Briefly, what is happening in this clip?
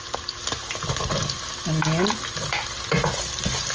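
Pork, garlic and onion frying in hot oil in a pot, sizzling, while a wooden spatula stirs them, knocking and scraping against the pot many times.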